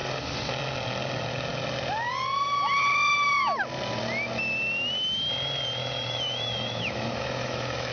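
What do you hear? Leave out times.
M35A2 deuce-and-a-half military truck's engine pulling through deep mud, a steady low drone.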